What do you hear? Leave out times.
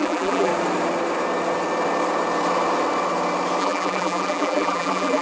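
Horizontal boring mill's spindle turning a disc-shaped milling cutter across a metal block under flooding coolant. It makes a steady machine hum with several held tones over a hiss.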